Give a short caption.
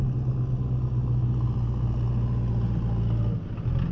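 Motorcycle engine running steadily at riding speed, with road and wind noise.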